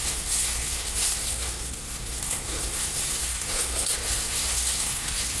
Simulation of leaves rustling. I needed a sound that didn't also include the wind/breeze because I prefer to layer different elements. When I found a dead plant in the basement of my apartment building, I took the opportunity to record some light rustling sounds.
Recorded on May 04, 2021.
Edited on May 09, 2021 to merge the best of the raw recording - there are gaps between each segment.
Zoom h4n Pro with the on-board X-Y mic.
bush, foliage, grass, leaf, leaves, rustle, rustling, tree, trees